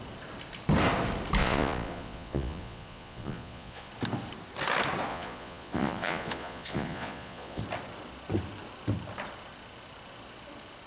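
Ice-tool picks and crampon points knocking and scraping against the panels and plastic holds of a dry-tooling wall as a climber moves up: two hard knocks about a second and a second in, a scrape around the middle, then a run of lighter knocks that stops shortly before the end.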